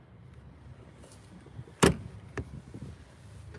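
A fifth-wheel RV's exterior compartment door being handled: one sharp clunk about halfway through, followed by a lighter click about half a second later.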